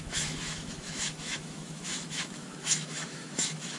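1981 Fleer cardboard baseball cards sliding against one another as they are thumbed from stack to stack by hand: a run of soft, papery swishes at irregular intervals.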